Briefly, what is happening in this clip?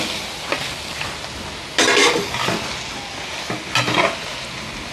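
A spoon stirring and scraping in a cazuela as drained nopales go into the hot oil and sautéed onion, in several short strokes over a faint sizzle.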